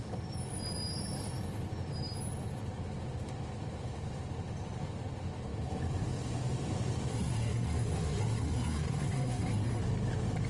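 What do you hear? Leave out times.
Cummins ISL9 diesel engine and ZF Ecolife six-speed automatic drivetrain of a 2011 NABI 40-foot transit bus, heard from inside the bus while it drives.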